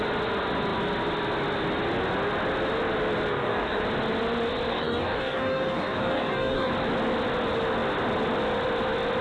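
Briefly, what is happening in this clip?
FPV drone's motors and propellers whining steadily, the pitch wavering slightly with throttle, over a constant rush of air noise on the onboard microphone.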